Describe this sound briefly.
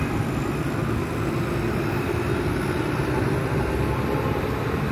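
Dense city street traffic, mostly motorbikes with cars and a bus among them, running as a steady rumbling din with no breaks.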